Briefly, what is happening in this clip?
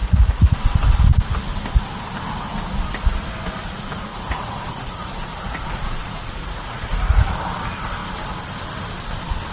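Crickets chirping at night: a steady high trill.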